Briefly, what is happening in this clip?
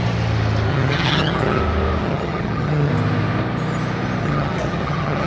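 Tour coach engine running as the coach drives on a dirt track: a steady low drone that shifts slightly in pitch.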